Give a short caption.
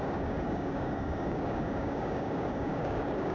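Onboard sound of an AR Pro 1000 FPV flying wing in flight: heavy wind rush on the airframe's camera microphone, with the steady high whine of its brushless electric motor and propeller underneath, shifting slightly in pitch now and then with throttle.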